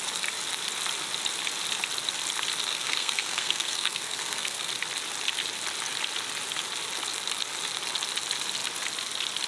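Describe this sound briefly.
Hot oil sizzling and crackling steadily as battered meat deep-fries in an aluminium mess tin.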